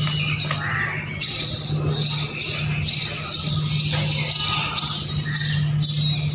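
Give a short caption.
Small birds chirping.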